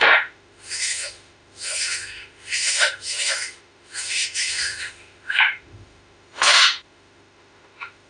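A short flat metal bar scraped back and forth in about eight short strokes, between two sharp knocks of it being set down on the wooden jig. The second knock, about six and a half seconds in, is the loudest.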